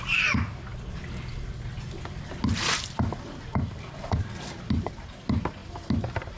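Water splashing in a plastic tub, then poured out of the tipped tub onto the ground a little over two seconds in. Sharp knocks repeat evenly through it, a little under twice a second.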